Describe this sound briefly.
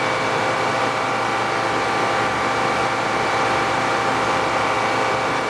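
Old-style sawmill's large circular head saw and its belt drive running steadily with no cut under way, a constant hum with a steady high whine.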